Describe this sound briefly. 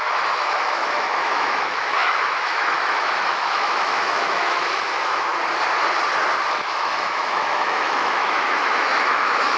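Steady rushing roar of airliner jet engines at taxi power, even and unbroken.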